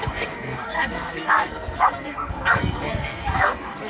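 A dog barking, four short barks spaced roughly half a second to a second apart, over background voices.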